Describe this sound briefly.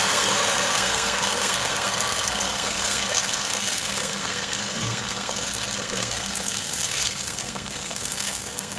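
Batter-coated ripe banana pieces sizzling in well-heated oil as they go into the kadai.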